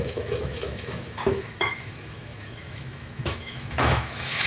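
Wire whisk stirring flour into a thick cake batter in a glass bowl, with light clicks of the whisk against the glass and a louder knock about four seconds in, followed by a short swish.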